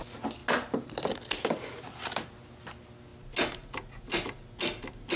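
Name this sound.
jumper cables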